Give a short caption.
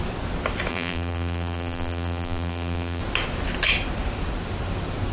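A table knife cutting through soft chocolate fudge and clicking and scraping against a ceramic plate: a scattering of short sharp clicks.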